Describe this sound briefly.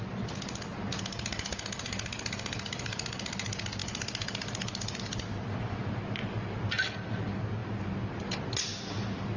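Handheld fiber laser welder firing on stainless steel sheet: a rapid, even buzzing crackle over a steady low hum.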